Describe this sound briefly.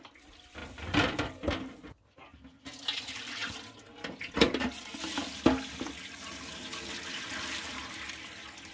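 Rice being washed by hand in a plastic basin of water in a stainless steel sink: water swishing and splashing as the grains are rubbed and stirred, with a tap running in stretches.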